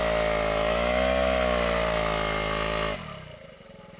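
Small scooter engine revving hard under load, its pitch wavering up and down as it is pushed up a muddy slope. About three seconds in the revs drop suddenly to a quiet, low idle.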